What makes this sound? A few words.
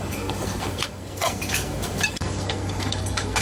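dishes and cutlery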